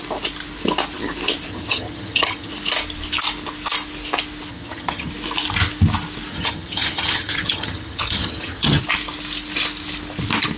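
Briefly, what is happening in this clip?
Close-miked chewing of tandoori chicken, seekh kebab and naan.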